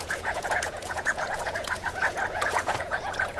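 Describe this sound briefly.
A flock of sandgrouse calling: many short chattering calls overlapping.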